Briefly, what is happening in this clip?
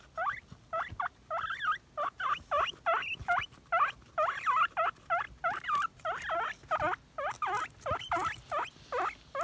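Guinea pig wheeking.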